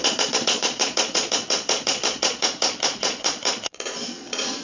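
Wind-up chattering-teeth toy clacking its jaws, a fast, even rattle of about seven clacks a second that stops abruptly about four seconds in. A fainter, softer sound with a few steady pitches follows.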